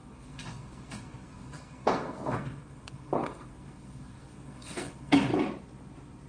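Steel hex keys being handled and set down on the sewing-machine table: several short metallic clinks and knocks, the loudest about five seconds in.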